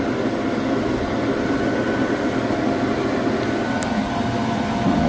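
Steady machinery hum, with a light click about three and a half seconds in. Near the end a sharp relay click as the fixed-speed heat-pump water heater's compressor kicks on, bringing in a strong, steady deep hum.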